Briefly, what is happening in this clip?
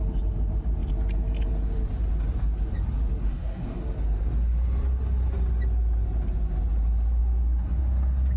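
Cabin sound of a new three-door Lada Niva driving on a dirt forest track: a steady heavy low rumble with the engine's drone rising and falling in pitch, and faint rattles.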